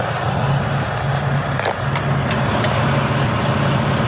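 Semi truck's diesel engine idling with a steady low hum, heard from inside the cab, with a few light clicks about two and three seconds in.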